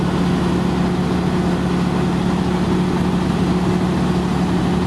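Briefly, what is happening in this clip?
Heavy truck's diesel engine idling steadily.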